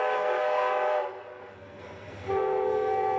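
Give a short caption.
Amtrak GE Genesis diesel locomotive sounding its chime horn for a grade crossing in the standard long, long, short, long pattern.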